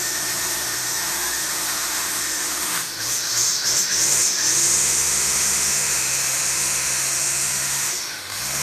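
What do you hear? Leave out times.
Gas string trimmer engine running at speed as it cuts grass and edges along a concrete walk.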